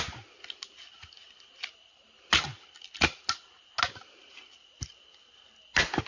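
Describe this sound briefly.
Hatchet chopping a short log on a wooden stump into kindling.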